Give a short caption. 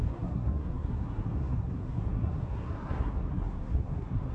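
Steady wind buffeting on the microphone of a moving Gilera Fuoco three-wheeled scooter, a dense low rush with the ride's engine and road noise underneath.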